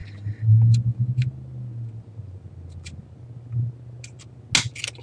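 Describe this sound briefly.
Plastic clicks and taps from an opened multimeter's case and display assembly being handled and pressed together.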